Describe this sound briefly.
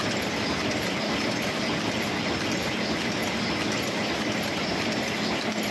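High-speed paper cup making machine running, a steady mechanical clatter of fast repeating clicks over a constant hum.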